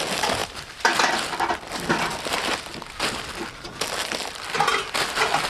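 Crinkling and rustling of plastic instant-noodle packets, handled in a run of irregular bursts as they are lifted from a cardboard box and dropped into a plastic basket.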